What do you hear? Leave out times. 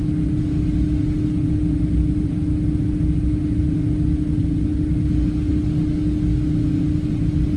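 Cabin noise inside a Boeing 777-200 taxiing: a steady low rumble with a constant droning hum from the engines running at taxi power.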